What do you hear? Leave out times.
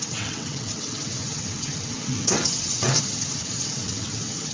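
Batter-coated boiled eggs deep-frying in hot oil in a wok: a steady sizzle dotted with crackles and pops.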